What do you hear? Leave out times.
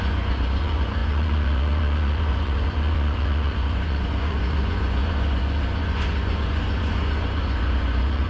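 Bobcat 843 skid-steer loader's diesel engine running steadily.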